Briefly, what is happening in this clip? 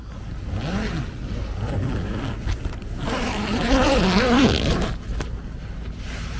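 Rooftop tent's zipper being pulled in two long strokes.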